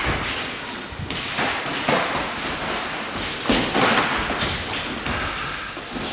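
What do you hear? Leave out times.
Full-contact karate sparring: irregular thuds of punches and kicks landing and feet striking the mats, with voices shouting at times.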